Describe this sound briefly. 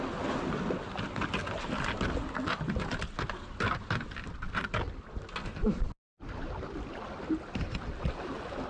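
Water washing against shoreline rocks.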